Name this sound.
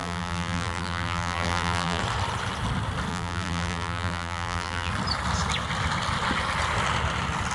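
toy train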